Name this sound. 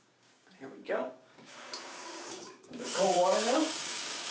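faucet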